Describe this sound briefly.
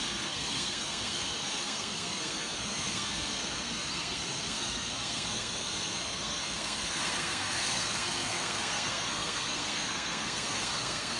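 Steady hissing machinery noise of a pipe seam-welding line.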